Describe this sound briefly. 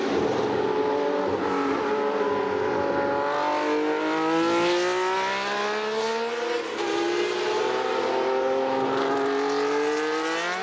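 Historic Formula 1 car engines running at high revs. The pitch climbs through each gear and drops sharply at every upshift, again and again, as the cars lap the circuit.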